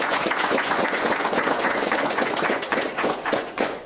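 A small crowd applauding: dense, quick hand claps that thin out near the end.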